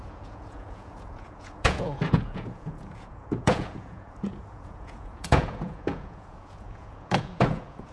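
Thrown balls striking a homemade wooden throwing-game booth and its pin targets: about four loud sharp knocks roughly two seconds apart, with smaller knocks and clatter between.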